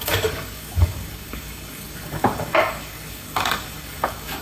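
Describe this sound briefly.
Scattered clicks, taps and light scrapes of a knife, gloved fingers and a plastic bowl on a plastic cutting board as sliced garlic is gathered off it.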